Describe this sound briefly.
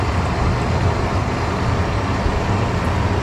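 Steady low rumble of background noise, even throughout, with no distinct events.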